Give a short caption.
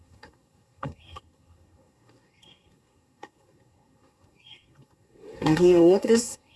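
Sparse faint clicks and creaks of a metal screw being turned by hand through the plastic bottom of a bucket.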